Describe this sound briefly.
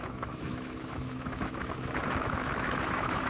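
Boat engine running at a steady speed, a constant hum, with wind rushing on the microphone.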